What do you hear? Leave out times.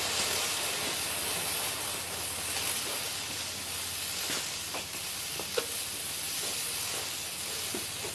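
"Dirty Dog" consumer firework burning with a steady hiss, broken by a few sharp crackles.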